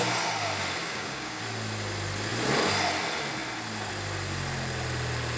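MK5 Volkswagen GTI's turbocharged 2.0 FSI four-cylinder idling, blipped twice about three seconds apart; each rev rises and drops back to idle with a whoosh of air through the open cone-filter intake and turbo piping.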